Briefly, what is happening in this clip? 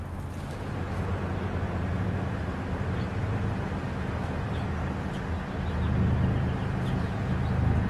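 Water spraying from a garden hose onto hard-packed dirt to soften it.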